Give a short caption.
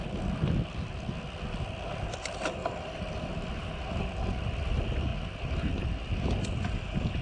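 Wind buffeting the microphone on a moving road bike, a gusting rumble that rises and falls over a steady rushing hiss of riding along a paved street.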